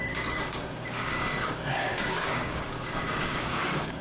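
Drywall knife scraping joint compound across a plaster wall in several strokes, spreading and smoothing the first coat of mud over gouges.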